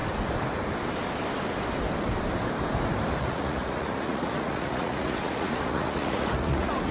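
Steady rush of water from the Enns river around a kayak, with wind noise on the microphone.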